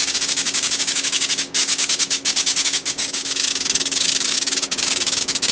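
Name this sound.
spray gun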